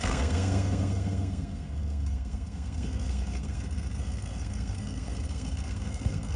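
2011 Chevrolet Caprice's 6.0 L LS V8, with long-tube headers and a Solo Performance exhaust, starting up: it catches suddenly a moment in, runs a little louder for the first second or so, then settles into a loud, steady, deep idle.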